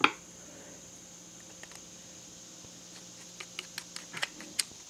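A sharp clack of a tool handled on the wooden bench about a quarter second in. From about three seconds in, a run of small irregular metal ticks as a screwdriver turns a screw into the cast carburetor body.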